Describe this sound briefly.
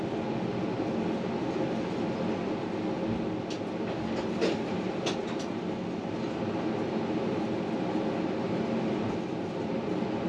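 Tram running on its rails, heard from inside the front of the car, with a steady hum as it pulls away from a stop and rolls along the track. Scattered sharp clicks come over the running noise.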